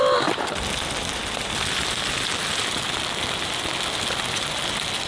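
Saucy stir-fry of webfoot octopus and pork belly sizzling in a cast-iron skillet over a wood fire: a steady hiss with a few sharp pops.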